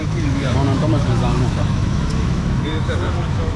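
Street sounds at a roadside market: untranscribed voices talking over a steady low rumble of motor traffic.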